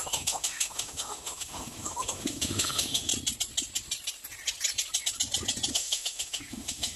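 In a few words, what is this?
egret chick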